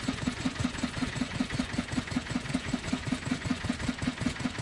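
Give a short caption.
Kubota Universe KND5 single-cylinder diesel engine of a 1950s Kubota rotary tiller, idling steadily with an even, rapid exhaust beat.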